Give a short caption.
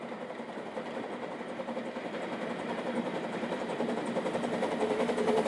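Narrow-gauge steam train running past.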